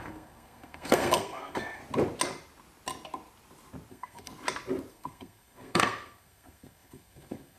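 Steel wrenches clinking and knocking against the crank handle's nut and the metal grinder housing as the handle is taken off, with tools set down on the bench. There are scattered sharp knocks, loudest about one and a half seconds in and again near the middle.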